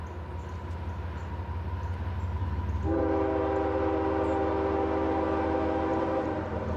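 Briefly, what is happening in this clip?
Nathan K5HL five-chime air horn on a CSX GE ES44AH locomotive sounding the grade-crossing signal: long, long, short, long, with the diesel rumble growing as it nears.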